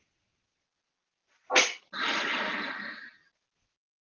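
A person's sudden sharp burst of breath through a call microphone about two seconds in, trailing into about a second of breathy rushing noise.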